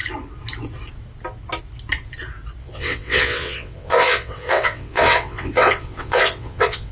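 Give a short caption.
Eating utensils clinking and scraping against a dish over and over at an irregular pace, as someone eats a meal.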